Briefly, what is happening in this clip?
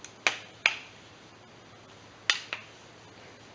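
Plastic clips of a Toshiba R830 laptop's screen bezel snapping into the lid as it is pressed home: about five sharp, irregularly spaced pops.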